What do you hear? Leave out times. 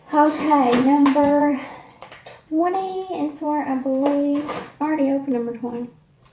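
A woman's voice singing a wordless tune in long held notes, in three phrases. A few sharp handling clicks come just before the first phrase.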